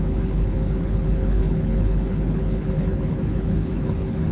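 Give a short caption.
Steady hum and air rush of an airliner cabin during boarding, the ventilation and aircraft systems running, with two steady humming tones over a low rumble.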